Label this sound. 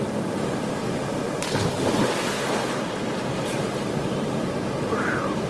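waterfall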